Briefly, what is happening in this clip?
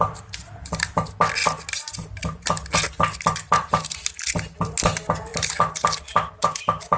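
Light metallic clicks and taps from small hand tools worked against a rewound electric motor armature.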